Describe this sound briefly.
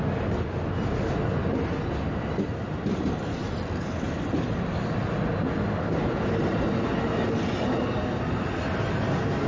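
Seven-car Amtrak Capitol Corridor bilevel passenger train pulling out past the platform.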